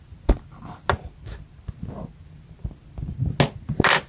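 A few light clicks and taps spread out, then a louder knock and a short rustling scrape near the end.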